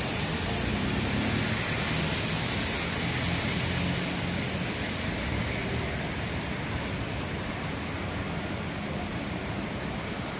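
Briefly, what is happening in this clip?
City street traffic on rain-wet asphalt: a steady hiss of tyres on the wet road with engines passing.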